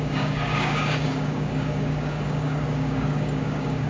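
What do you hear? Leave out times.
Kitchen work sounds: scattered light clacks and knocks as a bamboo rolling mat and a metal tray are handled, over a steady hum from the kitchen's machinery.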